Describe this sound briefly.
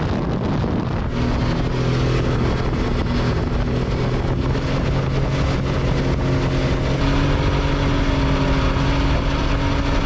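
Mini jet boat's jet-ski engine running under way, with water rushing and spraying past the hull.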